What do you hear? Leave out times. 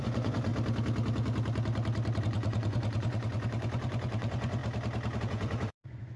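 Diesel garden tractor engine running steadily with an even, fast pulsing chug while towing another tractor on a chain.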